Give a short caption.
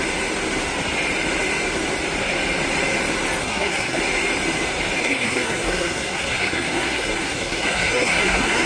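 EP2K electric locomotive and its passenger coaches passing close at speed.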